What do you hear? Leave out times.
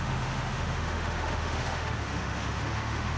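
Engine of a large Hyster forklift idling steadily, a low even hum.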